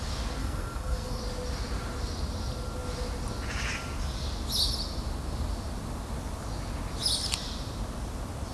Carreira e Fonte Coberta, Portugal - morning birds